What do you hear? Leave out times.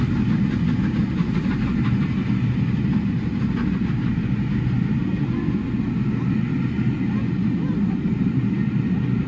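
Two steam locomotives double-heading a train of Mk1 coaches through a station.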